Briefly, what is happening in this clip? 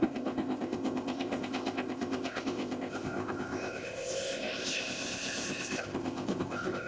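Main-line steam locomotive running hard with rapid exhaust beats.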